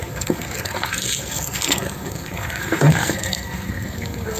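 Small boat on calm sea water: faint lapping and splashing with a few scattered knocks, the loudest about three seconds in.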